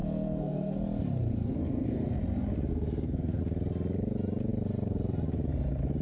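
Quad bike (ATV) engine revving up and easing off with the throttle while riding. Its pitch dips sharply just after the start and again about a second in, wavers through the middle, and dips once more near the end.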